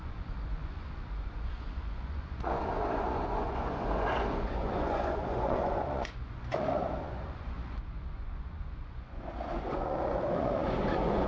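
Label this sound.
skateboard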